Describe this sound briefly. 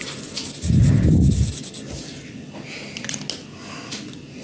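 Yellow colouring pen scratching back and forth on paper, colouring in a drawing, with a few dull bumps.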